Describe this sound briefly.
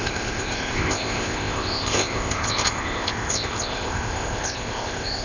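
A mixed flock of small songbirds calling in the undergrowth: many short, thin, high chirps and call notes, often overlapping, scattered through the whole stretch over a steady low background noise.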